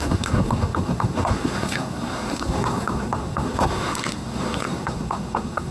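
Close-miked ASMR mouth sounds: wet clicks and smacks, irregular, a few per second.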